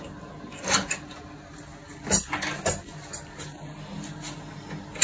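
Clicks and knocks of hose fittings being handled on a keg mash tun during a hose changeover: a sharp knock about two seconds in and two more close together near the end, over a low steady hum.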